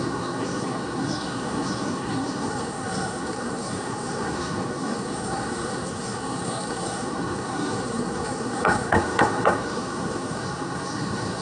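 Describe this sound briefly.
Knocking on a door: three rounds of four quick knocks, the last coming after a longer wait. Faint high chirping runs underneath.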